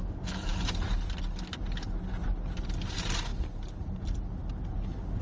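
Steady low rumble of a car cabin on the move, with two short bursts of rustling hiss, about half a second in and again around three seconds in, and a few light clicks.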